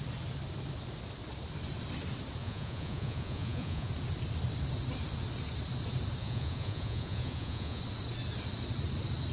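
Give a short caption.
Steady high-pitched drone of an insect chorus in summer woodland.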